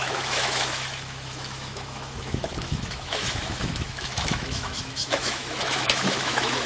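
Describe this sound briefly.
Tour boat's motor idling with a steady low hum, with water splashing and scattered knocks and clicks.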